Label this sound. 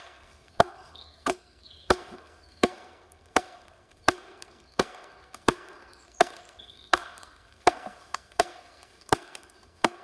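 axe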